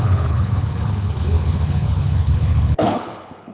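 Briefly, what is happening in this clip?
Moto Guzzi V85 TT Travel's air-cooled transverse V-twin running at low revs as the bike is ridden slowly.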